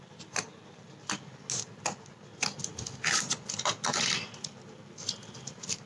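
Irregular sharp clicks and crackling pops, denser in the middle, from yellow bubble slime being pulled from its plastic tub and stretched by hand as its air bubbles burst.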